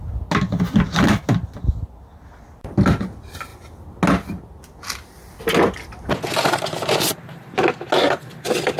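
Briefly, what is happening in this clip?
Irregular knocks and clatters as wooden boards and a plastic planter pot are set down and shifted on a hard plastic box lid, with a few louder thuds among lighter clicks.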